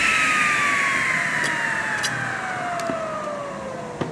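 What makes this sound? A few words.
table saw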